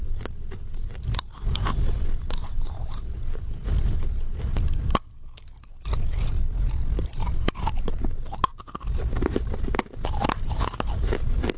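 Close-miked biting and chewing of a dry chunk of Chinese loess clay: dense sharp cracks and gritty crunches, with a short pause about four and a half seconds in before a fresh bite.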